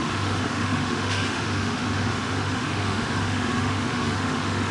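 Steady machine hum over an even hiss, with a low throb pulsing about three times a second, like a running fan or kitchen appliance.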